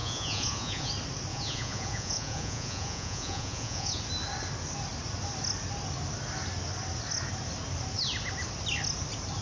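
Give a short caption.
Common tailorbird calling in clusters of short, sharp, steeply falling notes.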